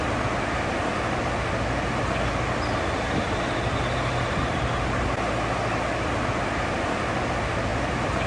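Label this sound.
birds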